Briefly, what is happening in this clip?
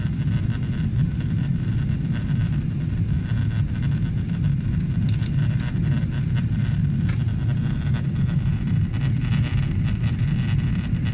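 Boeing 777-300ER cabin noise in the climb after take-off: a steady low rumble of its GE90 engines and the rushing air around the fuselage, holding even throughout.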